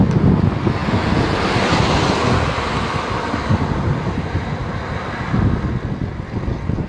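Wind buffeting the microphone of a handlebar camera on a bicycle climbing a hill, a gusty low rumble. A broad hiss swells about one and a half seconds in and fades out over the next few seconds.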